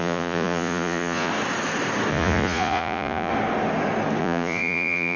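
Ice hockey game in an indoor rink: a steady din of skates and play on the ice, with a dull thump about halfway through. Near the end a single steady high whistle sounds, typical of the referee stopping play.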